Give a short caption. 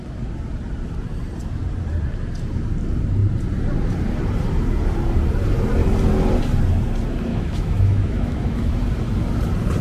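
City street ambience: a steady low traffic rumble.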